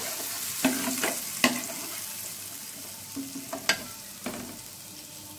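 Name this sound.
frying food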